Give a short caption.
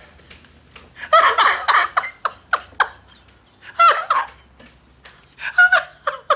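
Human laughter in repeated bouts.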